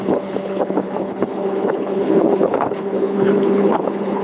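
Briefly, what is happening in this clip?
Rail vehicles running through snow, steam rotary snowplow Xrotd 9213 with its train: a steady low hum under rushing wind and snow noise, with a few sharp knocks.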